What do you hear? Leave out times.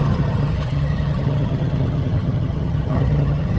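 Harley-Davidson Milwaukee-Eight 117 V-twin motorcycle engine running under way with a rapid low beat.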